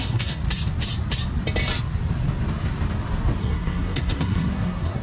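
Clatter at a street-food stall: clusters of quick sharp clicks and clinks, thickest in the first two seconds and again about four seconds in, over a steady low rumble. The sound fades out near the end.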